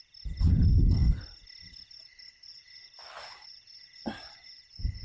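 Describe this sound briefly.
A steady chorus of crickets and other night insects, several high trills going on together. Over it come irregular low thuds and rustles.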